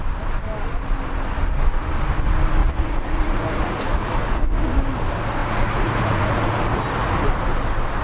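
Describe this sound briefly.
Boeing 787-9 jet engines running at taxi power, a steady loud roar with a deep rumble underneath, swelling and easing at times.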